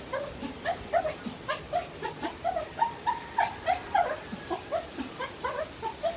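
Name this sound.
dog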